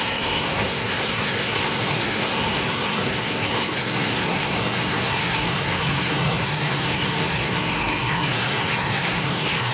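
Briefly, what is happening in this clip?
Heavy-duty electric drum floor sander with a 300 mm sanding drum running steadily while it sands old stained wooden floorboards down to bare wood: a constant motor hum under a high hiss of the drum on the wood.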